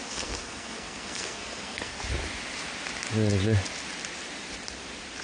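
Footsteps through dry leaf litter and twigs on a forest floor, with scattered snaps and rustles; a man's voice is heard briefly about three seconds in.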